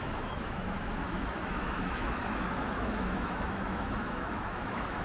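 City street ambience: a steady hum of traffic with faint voices of passers-by.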